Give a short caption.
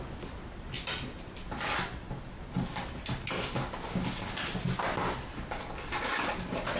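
Cardboard box and foil card packs being handled and opened: a run of short rustles, crinkles and taps.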